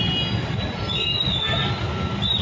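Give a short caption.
Road traffic in a jam, with vehicle horns honking over a steady low engine rumble.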